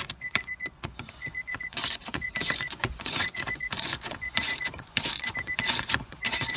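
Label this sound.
ratchet wrench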